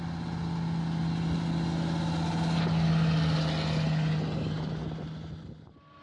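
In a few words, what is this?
truck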